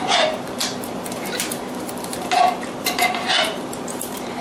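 Metal spoon scraping and clinking against the inside of a tin can of condensed cream of mushroom soup as the soup is spooned out into a glass bowl: a few irregular scrapes and clinks.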